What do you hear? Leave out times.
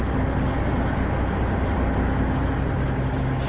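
Semi truck's diesel engine running steadily as the tractor pulls a loaded flatbed trailer.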